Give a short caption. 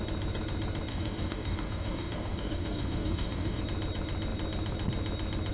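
Privileg Dynamic 6610 CN front-loading washing machine running mid-cycle with water in the drum: a steady hum, with a few sharp clicks or knocks.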